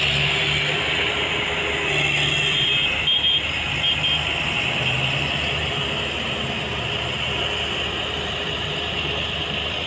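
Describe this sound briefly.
Tata tipper truck's diesel engine running as the truck drives over rough field ground.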